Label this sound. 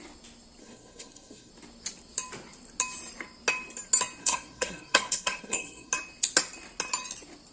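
cutlery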